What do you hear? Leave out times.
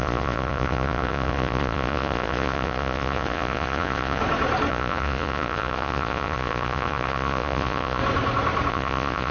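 Diesel engines of a tractor and a Kobelco crawler excavator running steadily close by.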